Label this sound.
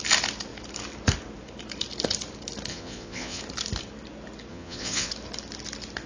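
rustling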